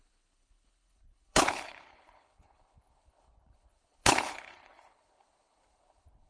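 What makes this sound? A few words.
pistol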